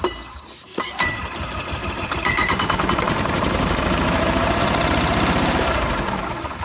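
The single-cylinder petrol engine of a 2005 Club Car DS golf cart, run in service mode in neutral with the throttle pressed. After a few clicks it comes up to a steady, fast-pulsing run about two and a half seconds in, holds, then dies back near the end as the throttle is let off. The battery voltage climbing to about 14 V while it runs shows the starter-generator is charging and the battery is healthy under load.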